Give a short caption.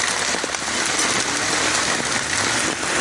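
Heavy hailstorm: hail and rain pelting down in a dense, steady hiss dotted with many small sharp ticks of stones striking.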